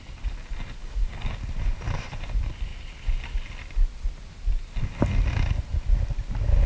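Wind buffeting the camera microphone: an uneven low rumble that rises and falls, with a single sharp click about five seconds in.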